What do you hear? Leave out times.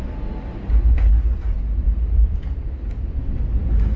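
Cabin sound of an Airbus A320-200 rolling on the runway, heard from a seat over the wing.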